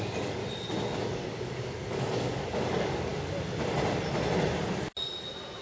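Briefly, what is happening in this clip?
Railway station ambience: train noise from the tracks, with a few faint high squealing tones.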